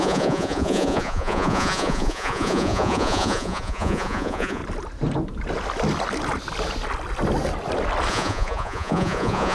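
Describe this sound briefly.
Shallow river water splashing and rushing along the hull of a small flat-bottom boat being dragged through a riffle, with scrapes and knocks against the hull.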